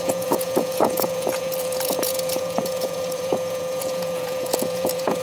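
Scattered light clicks and taps of metal parts being handled as a 20x20 aluminium extrusion is set onto a 3D printer's frame, a few sharper knocks among them, over a thin steady hum.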